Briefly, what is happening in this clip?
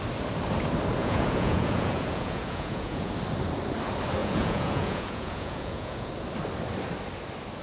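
Sea waves washing onto a shore.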